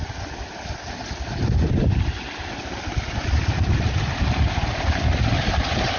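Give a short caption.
Water pouring from an opening in an old stone aqueduct and splashing into a pool below, growing louder as the microphone nears it, with wind buffeting the microphone.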